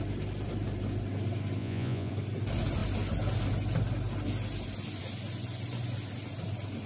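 Snack packaging machine's vibratory feeder running with a steady low hum, while potato chips slide and rustle along its stainless-steel trays. The hiss swells about two and a half seconds in and again past the midpoint.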